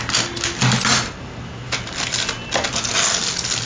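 Clear plastic packaging bags crinkling as they are handled, with small clicks and rattles of the kit parts inside them; the loudest burst of crackling comes about a second in.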